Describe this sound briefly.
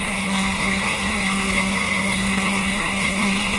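Jet ski engine running steadily under tow load, with water rushing through its wake.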